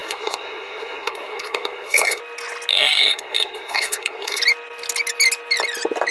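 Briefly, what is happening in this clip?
Plastic food bags crinkling and rustling as they are handled and opened, in many short crackles.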